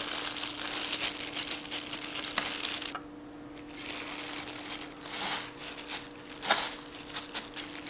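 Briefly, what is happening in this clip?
Disposable plastic gloves crinkling and panko breadcrumbs rustling and crunching as egg-dipped chicken tenderloins are pressed into the crumbs by hand, in short irregular scratchy bursts over a faint steady hum.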